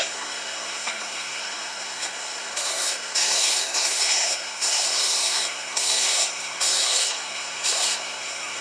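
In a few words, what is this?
wood lathe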